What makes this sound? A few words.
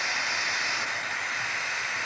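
torch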